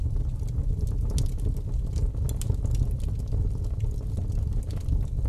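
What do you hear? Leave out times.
Split-log campfire burning: a steady low rumble of flame with irregular sharp crackles and pops from the wood.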